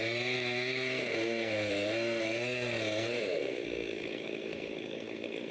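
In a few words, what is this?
chainsaw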